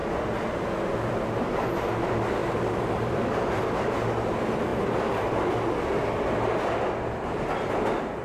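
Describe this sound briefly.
Kawasaki R143 subway train pulling out of an underground station and gathering speed, wheels clacking over the rail joints.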